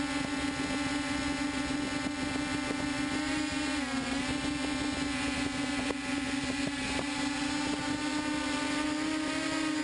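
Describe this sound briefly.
DJI F550 hexacopter's six brushless electric motors and propellers, heard from on board, with a steady buzzing whine.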